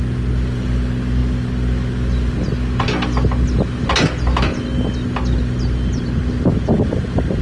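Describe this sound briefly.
JCB 65R-1 mini excavator's diesel engine running steadily under hydraulic load as the boom and bucket work, with scattered metallic clanks and knocks from the bucket and linkage.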